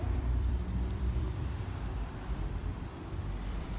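Street traffic close by: cars moving past at low speed, a low rumble that is loudest in the first second and a half and then eases.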